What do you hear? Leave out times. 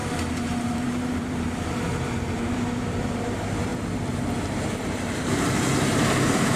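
Farm machinery engine running with a steady drone.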